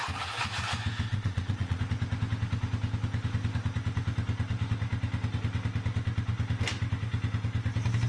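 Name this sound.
ATV engine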